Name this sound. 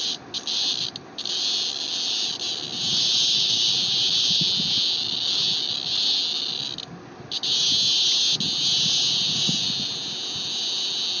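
cicada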